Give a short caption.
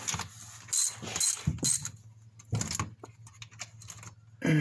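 Hand ratchet wrench clicking in several short bursts as a bolt under the ATV is run in and tightened.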